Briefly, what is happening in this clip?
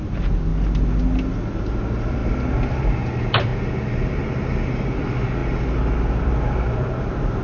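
Car engine and road noise heard from inside the cabin through the mirror dashcam's built-in microphone.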